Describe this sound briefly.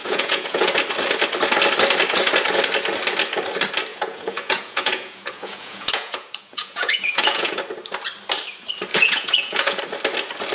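Old Chaise Véga stationary petrol engine running unevenly with a dense, irregular mechanical clatter, faltering briefly several times.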